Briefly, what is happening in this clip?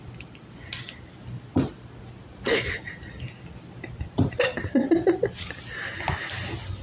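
Scattered soft taps, knocks and rustling from a cat toy being swept and batted about a cat tree and floor.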